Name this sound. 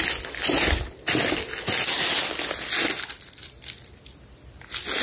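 footsteps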